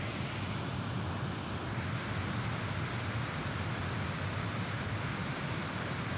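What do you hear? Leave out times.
Steady rushing of flowing river water: an even hiss with no breaks.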